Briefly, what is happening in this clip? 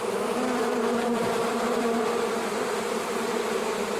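Honeybees buzzing in a dense, steady hum at the hive entrance of a newly hived colony, with bees fanning as it settles in. A few louder swells come through.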